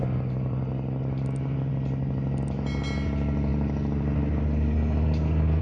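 A barge's engine running hard at full throttle in a steady deep drone as it strains to push the barge over shallow water. Its note drops lower and grows a little stronger from about three and a half seconds in, and a brief high ringing tone sounds about two and a half seconds in.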